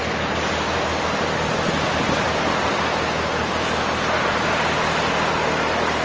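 Steady rushing noise of wind and water with a low, even engine drone underneath from a passing motor yacht.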